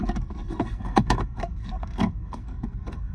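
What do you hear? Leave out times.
Hand tapping and gripping the passenger grab handle on a Jeep Wrangler JK dashboard: a run of light clicks and knocks on the handle and trim.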